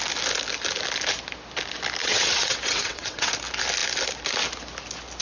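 Packaging crinkling and rustling as hands handle it, in irregular crackles with a few louder bursts around the middle.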